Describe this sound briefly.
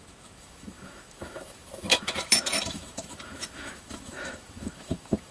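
Small metal parts being handled.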